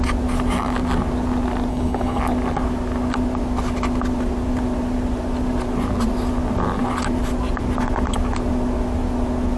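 Inside a moving car: steady low engine and road rumble with a constant hum, and scattered small clicks and rattles, a cluster of them about three-quarters of the way through.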